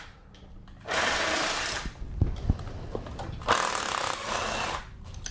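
Power ratchet running in two bursts of about a second each, backing out the 10 mm bolts holding the fuel rail, with a few light clicks between the bursts.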